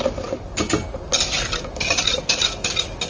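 Metal utensil stirring custard mixture in a stainless steel saucepan, with a run of irregular scrapes and clinks against the pan.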